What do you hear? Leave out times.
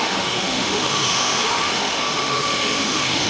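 Dyson cordless stick vacuum running steadily, a whirring motor with a high whine.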